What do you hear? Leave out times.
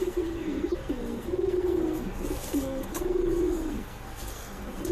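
Domestic pigeons cooing.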